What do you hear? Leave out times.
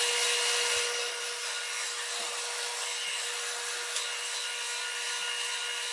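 Drill press motor running steadily while the bit drills a hole through aluminum plate and tube. It starts suddenly.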